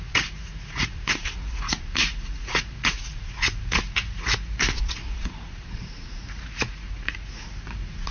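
A tarot deck being shuffled by hand: the cards tap and click against each other in quick, irregular strokes, thinning out over the last few seconds.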